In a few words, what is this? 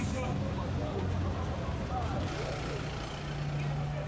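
vehicle engine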